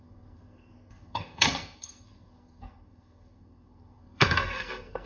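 Cookware clatter: a single sharp knock about one and a half seconds in, then a glass lid set down on a wok, clattering briefly as it settles near the end.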